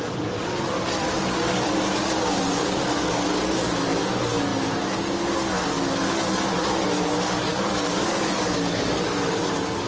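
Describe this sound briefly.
A field of 410 sprint cars racing, their 410-cubic-inch V8 engines running at high revs without pause. The engine note wavers up and down as the cars come past and circle the track.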